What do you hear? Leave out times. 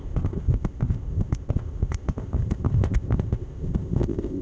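Muffled underwater noise picked up by a submerged camera: a steady low rumble of moving water, overlaid by many irregular sharp clicks.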